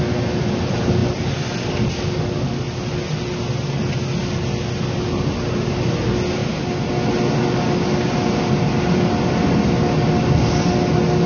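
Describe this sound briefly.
Steady machinery noise of a blow-molding production line: a constant hum under a wash of hiss, with brief bursts of hissing now and then.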